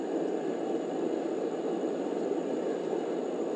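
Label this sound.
hammer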